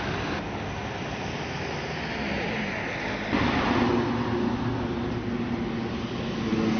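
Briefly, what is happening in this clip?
Lockheed L-1049 Super Constellation's four Wright R-3350 radial piston engines and propellers at take-off power as the airliner lifts off and climbs away.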